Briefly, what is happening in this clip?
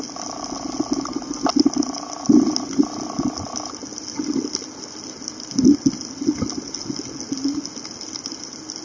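Underwater sound picked up through an action camera's waterproof housing.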